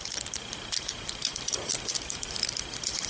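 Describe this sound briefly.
Plastic pieces of a disassembled original GAN 3x3 speedcube clicking and rattling in the fingers as a coloured insert is fitted into and out of its frame. Quick clusters of small clicks.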